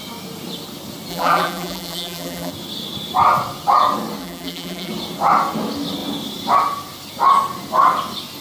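A cat meowing in short calls, seven in all, some coming in quick pairs.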